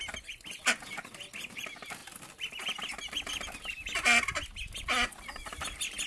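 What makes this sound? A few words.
duckling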